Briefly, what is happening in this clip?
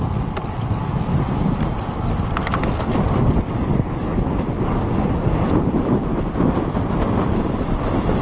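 Steady, loud rush of wind buffeting a GoPro's microphone, mixed with tyre noise on asphalt, as a road bike descends at speed.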